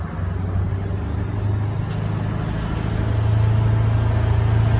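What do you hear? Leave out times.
Arriva Spurt Stadler GTW diesel multiple unit pulling away from the platform.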